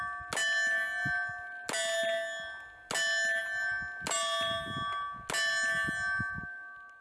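Six shots from a Webley-Fosbery automatic revolver, evenly spaced about a second and a quarter apart. Each one is followed by a long metallic ringing clang at the same pitch that dies away before the next shot. The sound fades out after the last ring.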